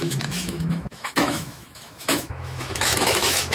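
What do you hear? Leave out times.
Plastic and cardboard packaging rustling and crinkling as it is handled, with frequent irregular taps and clicks as boxes and packs are set into and pressed onto plastic holders.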